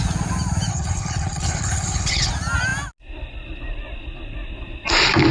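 Steady low outdoor rumble with a few faint bird chirps, cut off abruptly about three seconds in. Near the end comes the sharp crack of a PCP air rifle shot, followed almost at once by a smaller second crack.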